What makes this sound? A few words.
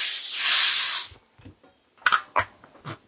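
air hiss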